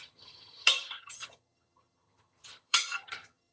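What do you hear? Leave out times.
Metal knife and fork clinking and scraping against a ceramic plate while cutting up and eating a fried breakfast.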